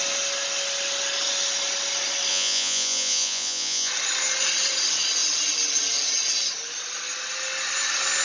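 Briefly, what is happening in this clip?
A handheld power tool running in three long spells under a loud hiss. Its motor whine climbs as it starts and slides down as it stops each time.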